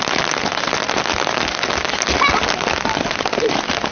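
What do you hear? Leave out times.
Rain pattering close by: a dense, irregular crackle of small ticks, with a few brief faint voices.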